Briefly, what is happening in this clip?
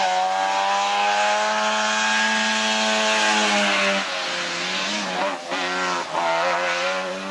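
Rally car engine revving hard as the car drives through the stage.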